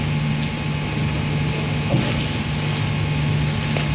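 Steady low hum with hiss, the room's background tone during a pause in the talk, with one brief soft sound about two seconds in.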